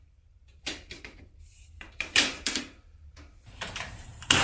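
A claw hammer knocking on the steel frame of a shelving unit: a single knock about a second in, then a quick run of three or four knocks. Near the end comes a louder, longer rattle and clatter as the lever handle and latch of a mesh security screen door are worked.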